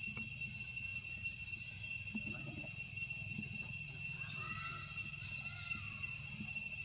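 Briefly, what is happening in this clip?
Steady high-pitched drone of insects, cicadas or crickets, a continuous ringing at several pitches, over a low rumble.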